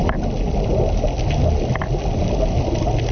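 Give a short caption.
Muffled underwater noise, a steady low rumble and wash picked up by a camera underwater.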